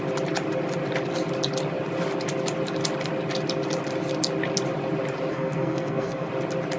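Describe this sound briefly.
A steady low hum of several held tones.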